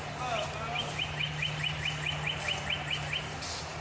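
A bird giving a rapid run of about a dozen short, high chirps, around five a second, over a steady low hum.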